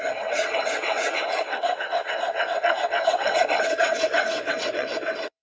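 Woodworking rasp filing wood in quick, continuous scraping strokes, stopping abruptly about five and a half seconds in.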